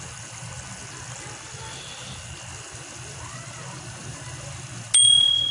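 Steady low hiss of a pan of pork picadillo simmering on a gas stove. About four and a half seconds in, a single sharp metallic ding rings out and fades over about a second.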